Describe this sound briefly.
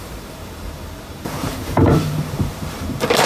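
Rummaging for a snack.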